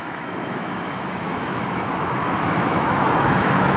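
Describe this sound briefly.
Boeing 777-300ER's GE90-115B turbofan engines running at taxi power.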